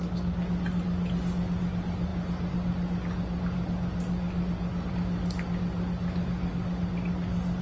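A steady low hum, with faint, soft mouth sounds of biting into and chewing a mochi ice cream ball.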